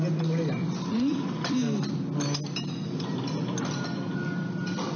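Metal spoon clinking against a plate several times while eating, over a steady low background hum.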